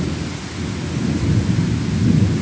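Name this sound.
thunder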